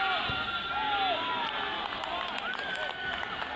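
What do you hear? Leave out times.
Several voices of futsal players and onlookers shouting and calling out over one another.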